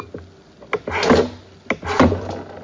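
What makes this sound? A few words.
knocks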